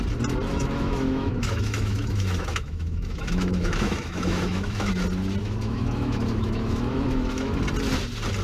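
BMW 325 rally car's straight-six engine under hard driving, heard from inside the cabin, its note rising and falling with throttle and gear changes, with gravel crunching and rattling under the car.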